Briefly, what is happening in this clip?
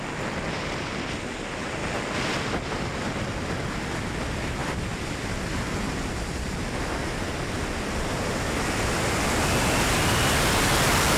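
Rushing wind noise from airflow over an onboard camera on a radio-controlled sailplane in flight. It is steady.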